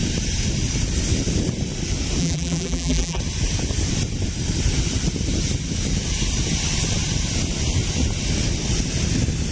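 Wind buffeting the microphone: a steady, loud low rumble with hiss.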